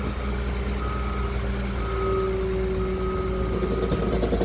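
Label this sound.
garbage truck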